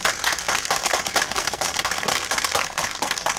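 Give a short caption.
Audience applauding: a burst of hand clapping that starts suddenly and carries on densely.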